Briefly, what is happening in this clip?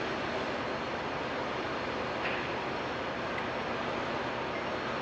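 Steady, loud machine noise, an even rushing drone with no rise or fall.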